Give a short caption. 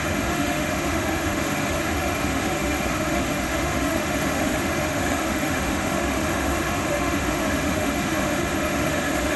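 Boeing 757's auxiliary power unit.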